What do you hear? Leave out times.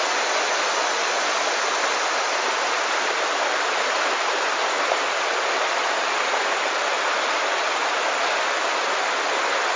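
Steady rushing of shallow creek water running over and around rocks.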